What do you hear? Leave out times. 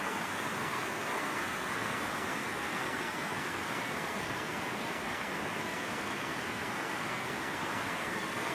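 Mountain river rushing over boulders and small rapids: a steady, even roar of water with no change throughout.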